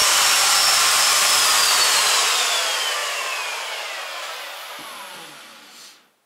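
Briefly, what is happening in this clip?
Router running at full speed, its 45-degree bit cutting a bevelled groove into the edge of a melamine cabinet door, a loud high whine with a slight dip in pitch as it takes the load.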